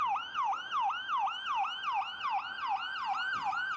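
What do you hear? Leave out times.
Ambulance siren.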